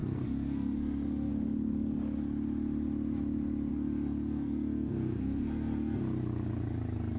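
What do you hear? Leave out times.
ATV engine running continuously at fairly steady revs.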